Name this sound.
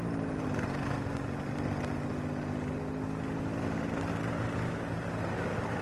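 ATV engine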